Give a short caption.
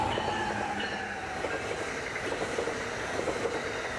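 Recorded sound of real trains passing: a train horn blowing several blasts.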